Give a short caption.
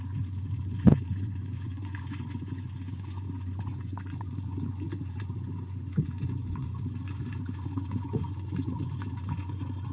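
Steady low hum heard underwater in a koi pond, with a few sharp knocks.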